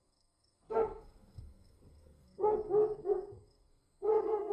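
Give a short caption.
A dog barking in bursts, single barks and short runs of two or three.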